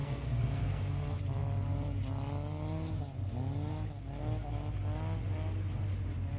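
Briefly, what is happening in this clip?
Engines of old Lada saloon cars revving up and down over and over as the cars drift.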